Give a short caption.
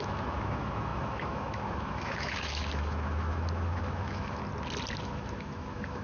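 Water washing and sloshing against rocks at the shoreline, a steady wash with scattered short splashes.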